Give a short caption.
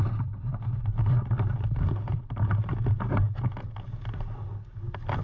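Low rumble of wind and handling noise on a body-worn camera, with scattered clicks and knocks from the wearer's gear as he shifts position.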